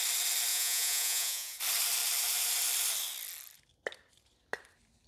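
Powered ratchet running in two bursts, the second starting about two seconds in after a brief pause, spinning fasteners out of the engine top. It is followed by a few sharp clicks of tools and parts being handled.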